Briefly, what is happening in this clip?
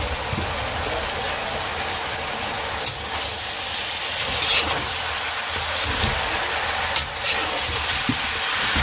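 Noodles sizzling steadily in a hot steel wok, with a metal spatula scraping and tossing them a few times.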